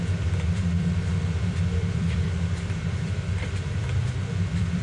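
Steady low rumble of background noise, with a few faint mouse clicks scattered through it.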